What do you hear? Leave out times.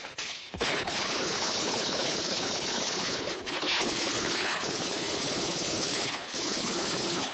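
Automatic gunfire: several submachine guns firing long, rapid bursts in quick succession, with brief breaks between stretches.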